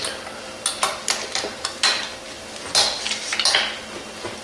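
Pliers clicking and scraping on a steel exhaust tension spring and header pipe, a string of small metal clicks, ending near the end in one loud sharp metallic snap with a short ring as the spring comes free.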